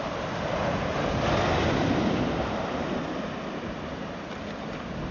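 Ocean surf breaking and washing in among shoreline rocks. The rush swells to its loudest about two seconds in, then eases off.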